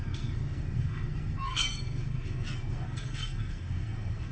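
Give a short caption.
Open-air market ambience: a steady low rumble with scattered clinks and knocks at irregular intervals.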